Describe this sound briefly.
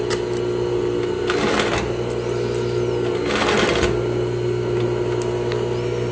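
Sewing machine running steadily as it sews an understitch along a seam, a continuous motor hum, with a few brief noises at irregular moments.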